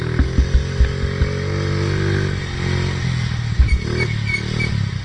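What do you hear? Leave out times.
Small 50cc youth ATV engine revving up and down again and again as it is ridden hard over a rough dirt trail, with knocks and rattles from the machine jolting over bumps.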